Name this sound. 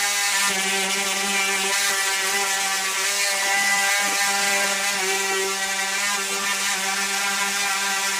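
drill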